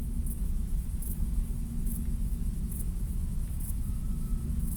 Niedertiefenbach - cricket, aircraft
lonely cricket at night, aircraft crossing. Since some years, aircrafts from/to Frankfurt can be heard all the time due to increased traffic and cheap fares
(Sony PCM D50, Primo EM172)